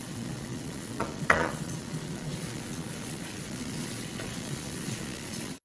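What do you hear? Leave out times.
Onion-and-spice curry masala sizzling in a stainless steel frying pan just after a little water has gone in, stirred with a wooden spatula.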